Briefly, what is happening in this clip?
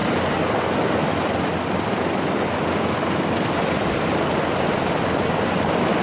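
Lockheed P-38F Lightning's liquid-cooled Allison V-1710 V-12 engines running steadily during a ground run, a loud, even engine roar with fast low pulsing and no change in pitch.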